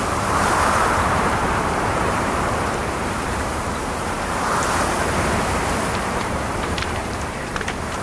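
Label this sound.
wind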